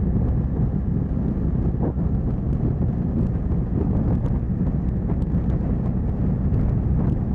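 Wind buffeting the microphone of a motorcycle-mounted camera at road speed, over the low rumble of the motorcycle and its tyres on a wet road. Scattered sharp ticks break through the steady noise.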